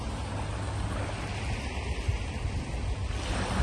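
Sea waves washing on a shingle beach, with wind rumbling on the microphone; the wash swells louder near the end.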